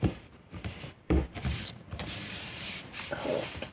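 A sharp knock on the board about a second in, then a stretch of rubbing and scraping as kinetic sand is swept across and off a smooth board.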